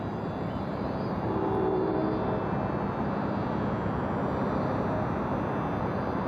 CLUI Houston yard and shoreline with industrial EMF buzz
TX, USA